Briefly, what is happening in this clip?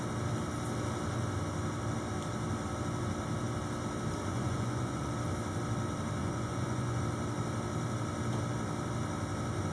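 Steady electrical hum over low room noise.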